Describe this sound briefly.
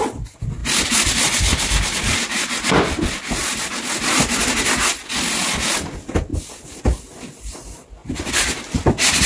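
Hand sanding of painted wooden cabinet face frames: scratchy rubbing strokes in uneven spells with short pauses between them.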